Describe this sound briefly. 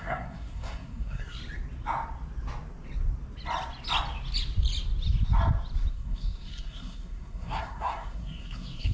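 Assorted birds chirping and calling in short, scattered notes.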